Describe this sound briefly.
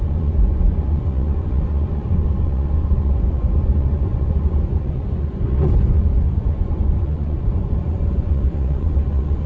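Steady low rumble of tyre and engine noise heard inside a moving car's cabin.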